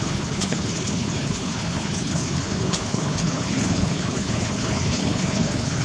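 Steady outdoor background noise: a low rumble under an even hiss, with a few faint ticks.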